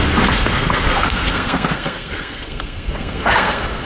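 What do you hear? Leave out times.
Wind buffeting the microphone of a camera on a downhill mountain bike running fast down a dirt trail. Tyres run over the ground and the bike rattles and knocks over bumps.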